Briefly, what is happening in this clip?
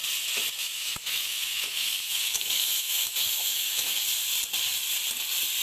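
Cauliflower and potato frying with spice paste in a metal kadhai: a steady sizzle.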